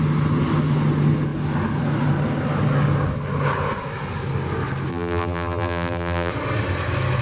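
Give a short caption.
ATR 42-600 turboprop airliner taxiing, its twin Pratt & Whitney PW127 engines and propellers running with a steady low hum over a dense rushing noise.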